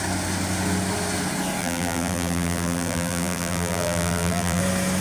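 Kubota rice combine harvester's engine running steadily, a constant low hum.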